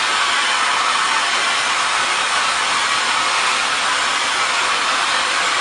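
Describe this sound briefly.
Small hand-held hair dryer blowing steadily: an even rushing hiss with a faint steady hum underneath.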